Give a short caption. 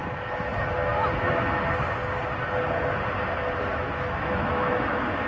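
Jet airliner on its takeoff roll heard from well off the runway.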